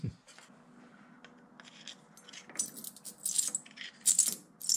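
Light metal-on-metal clinking and rattling, in a run of short bursts over the second half, as the freshly cut metal slug and disc from the lathe are handled.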